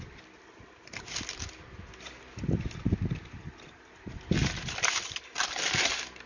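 Tissue paper in a sneaker box crinkling and rustling in several bursts as the shoes are lifted out, mixed with soft knocks of the cardboard box being handled.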